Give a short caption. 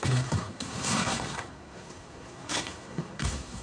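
Plastic-wrapped tyres set down and stacked on hard ground.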